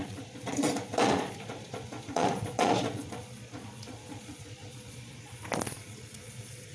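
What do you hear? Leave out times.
Metal ladle scraping and knocking against a metal kadai while stirring raisins and cashews frying in ghee, with the ghee sizzling under it. Quick runs of knocks and scrapes.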